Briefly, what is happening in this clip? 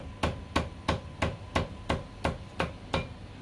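Heavy cleaver chopping marinated goose on a chopping block: scattered single chops.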